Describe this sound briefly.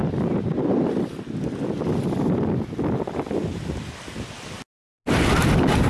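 Shallow sea water lapping and rippling with a gentle surf wash, mixed with wind buffeting the microphone, swelling and easing in level.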